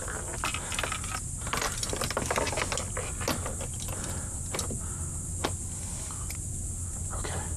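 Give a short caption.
A hooked snook being handled at the water's surface beside a kayak: scattered sharp clicks and knocks.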